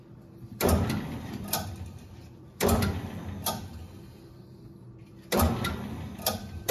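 Metal lathe turning a Subaru EJ crankshaft at slow speed for a runout check, with four sharp clunks, each followed by mechanical noise that fades away.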